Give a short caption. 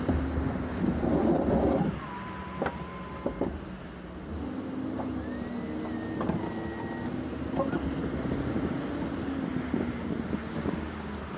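Ford F-350 pickup driving while plowing snow: the engine runs with its pitch rising and falling as the truck speeds up and slows.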